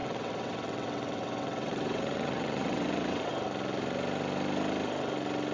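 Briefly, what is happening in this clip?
Portable generator's petrol engine running steadily on wood gas from a homemade gasifier.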